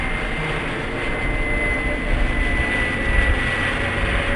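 Radio-controlled Spitfire model flying past: its motor and propeller make a steady high whine that sinks slowly in pitch, over a gusty low rumble.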